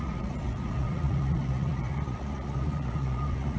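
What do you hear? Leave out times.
Fire truck's diesel engine running steadily as the apparatus backs in.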